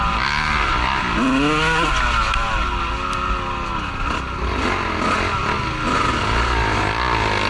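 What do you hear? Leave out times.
Off-road vehicle engine revving up and down repeatedly as it is ridden, over a steady low rumble.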